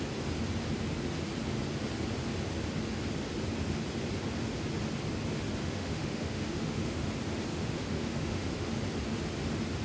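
Steady rush of flowing river water, an even hiss with a heavy low end and no breaks.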